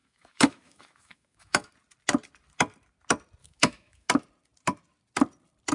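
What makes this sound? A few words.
axe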